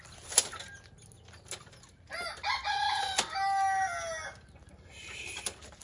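Rooster crowing once, a call of about two seconds in two parts, the second held and then falling away, starting a little after two seconds in. A single sharp click sounds about half a second in.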